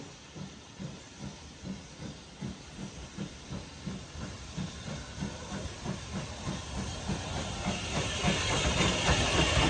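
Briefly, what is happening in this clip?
Steam locomotive working past with a train.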